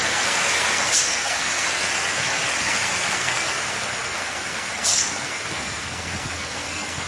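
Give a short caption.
Heavy-truck traffic on a wet mountain road.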